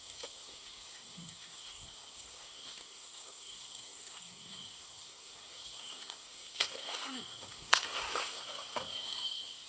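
Steady high-pitched drone of insects over a lake shore, with several sharp clicks and knocks from about six and a half seconds in.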